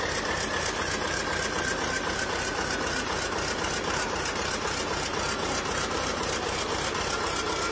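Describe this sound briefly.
Iveco Turbostar V8 turbodiesel engine, out of the truck on a workshop test stand, running at idle.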